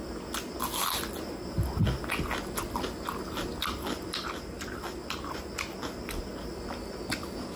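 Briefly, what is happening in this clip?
Close-miked eating: wet chewing, smacking and crunchy bites of chicken liver and gizzard curry with rice eaten by hand, in many short irregular clicks.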